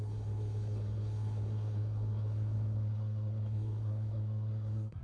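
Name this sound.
car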